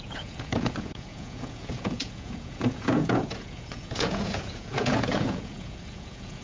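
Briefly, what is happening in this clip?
Knocks and thuds of a black plastic tub and small gear being set into an RV's storage bay.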